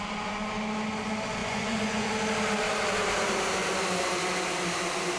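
A pack of 60cc two-stroke cadet kart engines buzzing together, many overlapping, their pitch climbing as the field accelerates away at the race start.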